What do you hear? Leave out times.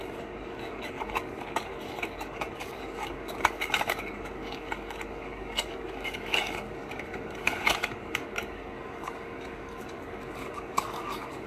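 Cardboard box and clear plastic tray of a 1:64 die-cast model car being opened and handled.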